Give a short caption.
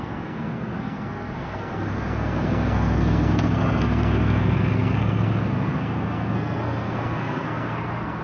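Cars driving past one after another in street traffic, each engine note swelling and fading.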